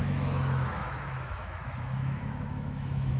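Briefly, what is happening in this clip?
2017 Nissan Maxima's 3.5-litre V6, straight-piped with its mufflers deleted and a Vibrant resonator, running low and steady.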